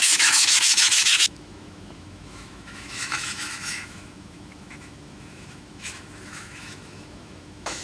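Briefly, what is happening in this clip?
Belt grinder running as a wooden scabbard liner is sanded against its contact wheel.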